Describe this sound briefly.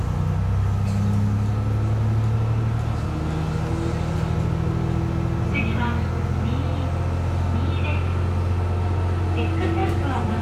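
KiHa 220 diesel railcar's engine running under power as the train pulls away from a station, heard from the driver's cab.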